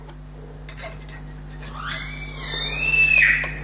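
A pet's long, high-pitched call, beginning about two seconds in and lasting under two seconds, rising and then falling in pitch.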